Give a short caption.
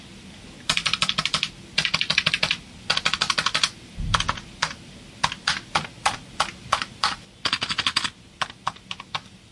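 Typing on a Razer Huntsman Mini 60% keyboard with linear red optical switches: very quiet key clacks in fast runs, with slower single taps between. The typist puts the quietness down to the switches' built-in sound dampeners.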